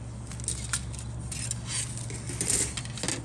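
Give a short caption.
Plastic model kit sprues being handled.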